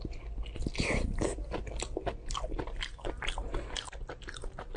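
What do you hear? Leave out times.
A person eating close to the microphone: wet bites and chewing of stuffed squid with lettuce leaves, many sharp irregular clicks and smacks.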